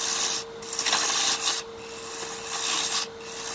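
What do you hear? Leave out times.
Woodturning lathe spinning a wooden box blank with a steady hum, while a tool is drawn across the turning wood in about half a dozen irregular strokes.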